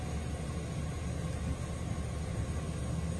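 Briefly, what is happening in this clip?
Steady low drone of a high-wing light aircraft's engine and cabin noise, heard from inside the cabin while the plane taxis after landing.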